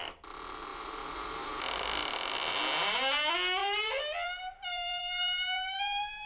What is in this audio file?
Sound effects > Objects / House appliances
Creaky Door — Dry Metal Hinges (Open & Close, Indoor)
Interior door with extremely dry metal hinges producing sustained creaking sound. #0:00 Door opens slowly with metallic creak (6 seconds). #0:06 Door closes with similar prolonged creaking (7 seconds). The unlubricated hinges create continuous metal-on-metal friction. Recorded indoors at close range. Total duration 13 seconds. Unprocessed recording, edited only for consistent intensity. Perfect for horror, suspense, or abandoned building atmospheres.